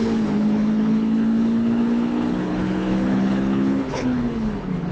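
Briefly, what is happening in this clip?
Car engine heard from inside the cabin under hard driving.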